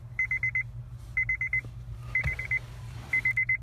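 2007 Honda Civic's warning chime beeping in quick bursts of about five high beeps, one burst a second, four bursts in all, over a low steady hum.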